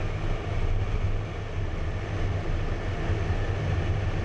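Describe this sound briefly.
McLaren 12C Spider's twin-turbo V8 droning steadily at highway cruising speed with the roof down, under a constant rush of wind and tyre noise, heard from a camera on the outside of the car with wind on the microphone.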